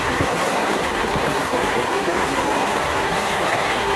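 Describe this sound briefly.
Passenger coaches of a 21-coach express train passing close at speed, their wheels making a steady, loud rush on the rails with the clatter of wheels over rail joints.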